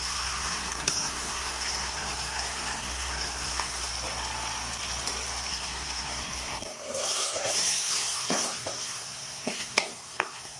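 Oil sizzling in a nonstick pan as garlic and then raw chicken pieces fry in it, a steady hiss that grows louder for a moment near the middle. Near the end a wooden spatula knocks against the pan a few times while stirring the chicken.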